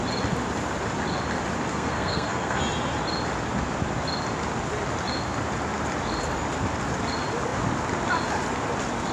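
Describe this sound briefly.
Steady city street noise: road traffic and the voices of people on the pavement.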